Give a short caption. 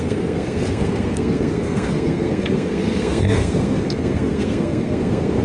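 Penned young livestock grunting, a handful of short grunts spread through, over steady low background noise.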